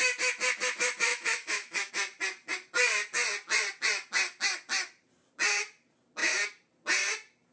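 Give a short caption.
Duck Commander 'The Ringer' single-reed acrylic duck call blown in long runs of rapid quacks. The runs are broken by a few short pauses.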